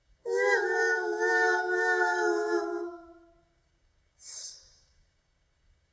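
A woman's drawn-out wailing cry, held on one pitch for about two and a half seconds and trailing off with a slight drop. About four seconds in comes a short, sharp, breathy gasp, like a sob's intake of breath.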